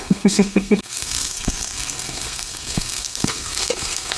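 Kai holige, a coconut-and-jaggery stuffed flatbread, frying in ghee on a flat tava: a steady, faint sizzle from about a second in, with a few light clicks.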